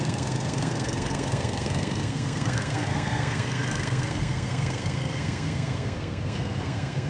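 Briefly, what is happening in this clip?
Steady low rumble of engine noise, even in level throughout.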